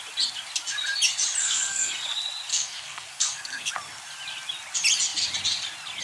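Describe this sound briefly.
A flock of budgerigars chattering and warbling without pause, a dense mix of quick high chirps and trills from many birds at once.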